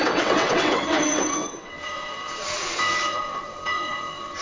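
Passenger train cars rolling past with wheels clattering over rail joints, stopping abruptly about two seconds in. Then a standing steam locomotive hisses steam from its cylinder cocks in two short bursts, the second near the end.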